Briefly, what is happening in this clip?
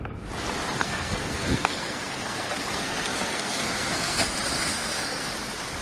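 Sea surf washing and splashing among shoreline rocks, with wind on the microphone.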